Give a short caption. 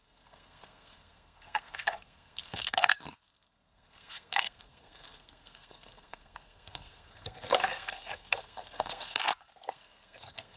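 Dry oak leaves and twigs crackling and scraping close against a helmet-mounted camera as a climber moves through the tree's crown, in irregular clusters of crunches and rustles.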